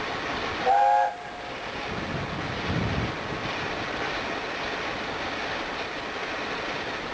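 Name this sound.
steam whistle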